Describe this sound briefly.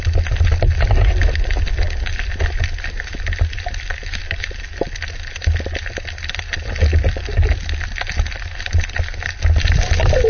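Underwater sound picked up by an action camera in its waterproof housing while a spearfisher swims: a low, muffled rumble of water moving over the housing with occasional knocks.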